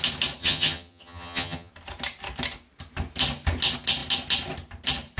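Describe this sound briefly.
Olympia SM2 manual portable typewriter being typed on.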